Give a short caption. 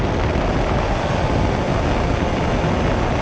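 Shifter kart's two-stroke engine running under a heavy rush of wind, its pitch drifting slowly up and down rather than revving sharply.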